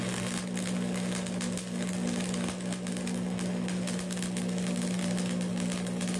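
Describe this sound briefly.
Wire-feed (MIG) welding arc crackling and sizzling steadily as a bead is laid on steel, over a steady low hum.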